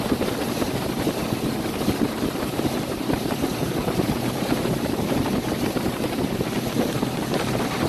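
Boat motor running with a steady low hum, with wind buffeting the microphone.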